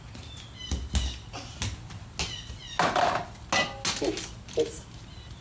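Toy monster trucks and plastic parts clicking and knocking as they are handled, in a string of short irregular taps, with a few brief squeaky voice sounds about halfway through.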